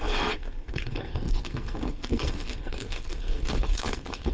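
Plastic shrink wrap crinkling and tearing as it is pulled off a cardboard collectible box, a series of irregular crackles with the loudest near the end.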